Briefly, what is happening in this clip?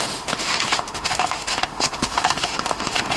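Origami paper rustling and crinkling as hands fold and press the creases of a layered paper model, with many small crackles and ticks.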